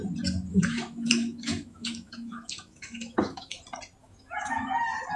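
Close-up chewing and wet mouth clicks from eating with the hands. Past the middle, a rooster crows once, about a second and a half long.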